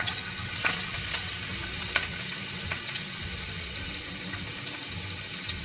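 Crushed garlic frying in hot olive oil: a steady sizzle with a few small crackling pops.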